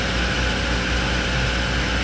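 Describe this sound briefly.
Excavator diesel engines running under hydraulic load as a mired excavator is worked out of wet clay.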